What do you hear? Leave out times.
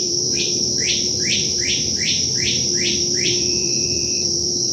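Insect chorus, a steady high-pitched trill, over a low steady hum that comes and goes, the industrial noise the recording was made to capture. Scattered short chirps join in.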